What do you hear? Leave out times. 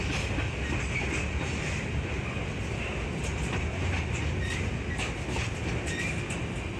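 Container wagons of a freight train rolling past at close range: a steady rumble of wheels on rail with repeated clicks as wheels cross rail joints, and a few brief high squeals from the wheels.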